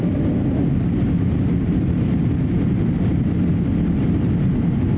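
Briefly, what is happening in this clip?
Steady low rumble and hum of a Boeing 787-8 at low engine power, heard inside the cabin as the airliner taxis onto the runway.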